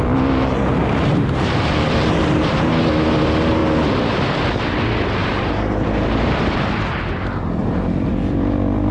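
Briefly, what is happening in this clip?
Kawasaki KX250F motocross bike's single-cylinder four-stroke engine revving hard and falling off again and again as it is ridden, easing off briefly several times before pulling again.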